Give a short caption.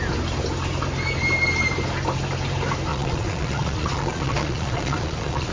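A steady hiss over a low hum.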